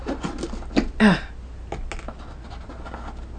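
Fingers scratching, scraping and tapping at a tight pink cardboard gift box while prising a small perfume spray out of its insert: a run of irregular short clicks and scrapes.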